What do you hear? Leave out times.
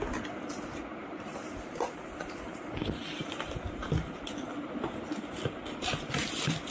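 Sticky tape being peeled off a paperboard food box, with the paper lid and receipt rustling and crinkling as the box is opened.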